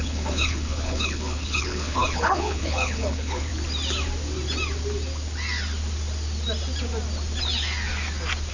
Kemsky District, Republic of Karelia, Russia - Inside and outside the abandoned wood church in Kem
Binaural recordings. I suggest to listen with headphones and to turn up the volume
There's an abandoned church in Kem, Russia, in front of the White Sea, where the movie Ostrov/Island was filmed.
Recordings made with a Tascam DR-05 / from Lorenzo Minneci